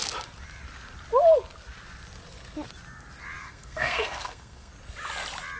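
Shallow river water sloshing and splashing as a person moves out of it onto the bank, with a sharp splash at the very start and a few more splashes later. A few short calls sound in the background.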